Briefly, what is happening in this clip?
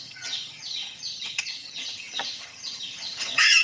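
Birds chirping.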